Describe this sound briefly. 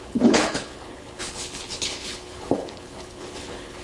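A caribou carcass being butchered and skinned by hand: irregular scrapes, rustles and sharp knocks.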